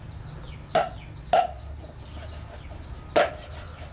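Meat cleaver chopping through a plucked goose's neck into a wooden chopping block: three sharp strikes, one about a second in, another half a second later, and a third near the end.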